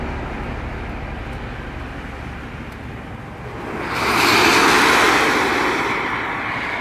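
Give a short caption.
Traffic swishing past on a wet road, tyres hissing on the water, under a steady rush with wind buffeting the microphone.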